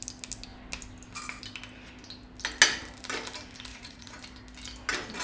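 Steel spoon and metal spatula scraping and clinking against a frying pan as cooking oil is spooned in and spread, with a sharp clink about three seconds in and another near the end.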